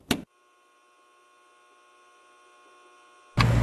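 A single short click about a third of a second in, then near silence. Near the end, steady room noise with a low hum comes in.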